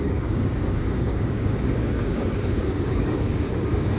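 Escalator running, heard while riding it: a steady low rumble with no breaks.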